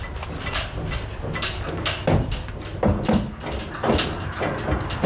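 A horse's hooves clunking on the floor of a stock trailer as it steps up and walks in: a run of sharp knocks, the loudest two about two and three seconds in.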